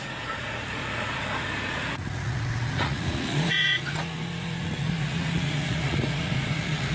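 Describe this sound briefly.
A farm tractor's engine and an SUV's engine running hard and steady under load as they pull against each other.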